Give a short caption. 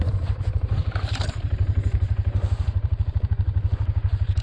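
BMW F650GS engine idling steadily with the bike down in the mud after a crash.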